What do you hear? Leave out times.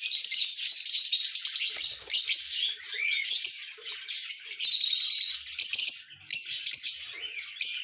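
Lovebirds chattering.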